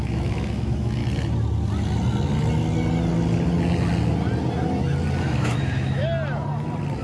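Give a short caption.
Several compact demolition-derby cars' engines running and revving hard, their pitch rising and falling as they accelerate and ram each other.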